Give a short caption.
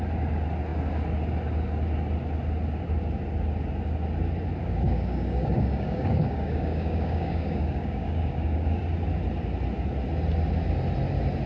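Car driving in slow city traffic: a steady low rumble of engine and road noise.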